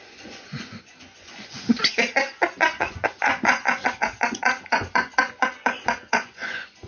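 A person's voice laughing in a rapid, even run of about five pulses a second, lasting about four seconds.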